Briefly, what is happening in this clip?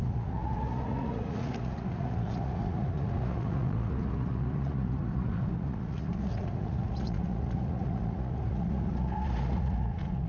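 Ford Shelby GT500's supercharged V8 heard from inside the cabin, running under load through the corners.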